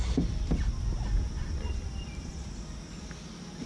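Steady high-pitched buzzing of insects. A low rumble fills the first second and a half and then fades, and two brief short sounds come early.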